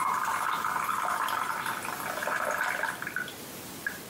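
A thin stream of a brown, milky drink poured from a small pot into a ceramic mug, a steady trickling splash as the mug fills, stopping about three and a half seconds in.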